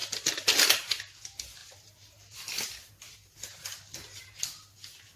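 Small paper sachet of leavening crinkling and rustling in short bursts as it is opened and shaken out over a bowl of flour.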